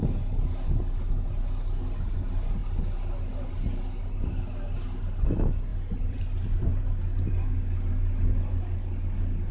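Car ferry's engine droning steadily with a low, even hum, heard on the open deck with wind rushing over the microphone and a stronger gust a little over halfway.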